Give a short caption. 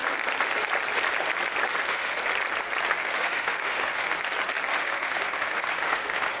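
Audience applauding.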